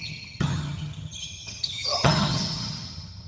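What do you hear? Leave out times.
A volleyball rally.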